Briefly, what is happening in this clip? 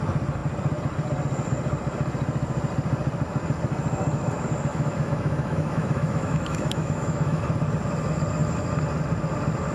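Motorcycle riding steadily at night: a continuous engine drone mixed with wind and road rumble, picked up by a phone microphone covered with a handkerchief. A thin high whine swells and fades over the top throughout.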